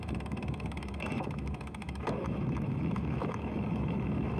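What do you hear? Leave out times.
Steady low rumble of riding a bicycle through slow car traffic: wind and road noise on a bike-mounted camera.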